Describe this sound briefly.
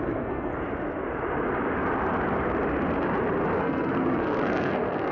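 Mitsubishi F-2 fighter's single General Electric F110 afterburning turbofan, loud and continuous as the jet manoeuvres overhead in afterburner.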